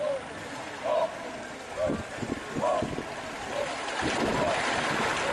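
Men's voices shouting short rhythmic calls about once a second from a Māori waka (war canoe) crew keeping paddling time, over the wash and splash of paddles in water that grows louder toward the end.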